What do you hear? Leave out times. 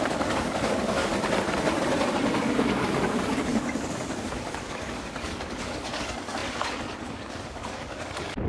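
Steam locomotive passing close with a train of open steel wagons: a loud rushing noise of steam and wheels on rail, broken by many short sharp sounds.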